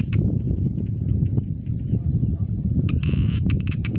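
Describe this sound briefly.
Wind buffeting the microphone as a steady low rumble, with three short bursts of a high rasping, clicking sound.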